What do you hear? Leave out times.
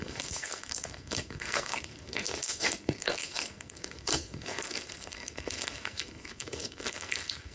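Hands squeezing and kneading glossy slime, giving an irregular run of sharp, wet pops and crackles, sometimes in quick clusters.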